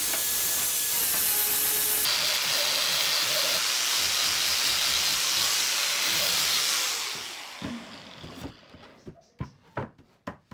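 Corded handheld disc sander running against pine wood: a loud, steady hiss with a faint motor whine that changes character about two seconds in, then winds down and stops about seven seconds in. A few sharp wooden knocks follow near the end as the sanded chair frame is handled.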